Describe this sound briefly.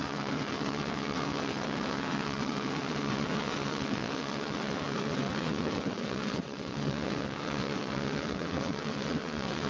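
Motorboat engine running steadily under way, with the rush of water from the wake.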